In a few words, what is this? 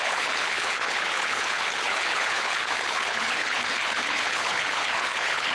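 audience applause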